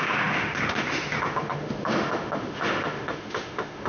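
Spectator applause dying away as a table tennis ball is bounced between points, giving sharp light clicks about four times a second that grow fainter.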